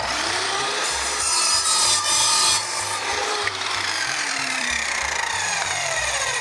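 Evolution R210 compound mitre saw motor starting with a rising whine, its multi-material blade cutting through a block of wood with screws in it, loudest for about two seconds during the cut. The motor then winds down with a slowly falling whine.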